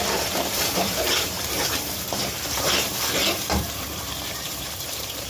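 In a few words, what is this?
frying pan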